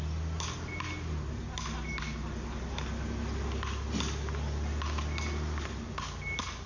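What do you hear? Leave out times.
A beach racket rally: a ball struck back and forth with wooden paddles, sharp hits at irregular intervals, many with a brief high ping.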